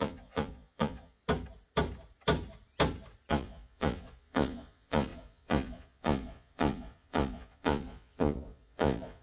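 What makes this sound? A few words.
hammer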